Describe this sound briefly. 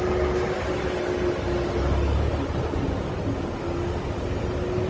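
Car interior sound while driving slowly: a steady low engine and road rumble with a faint steady hum, heard from inside the cabin.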